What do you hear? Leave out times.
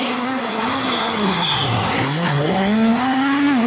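Peugeot 306 rally car's engine revving hard, the revs climbing and dropping repeatedly through gear changes and lifts.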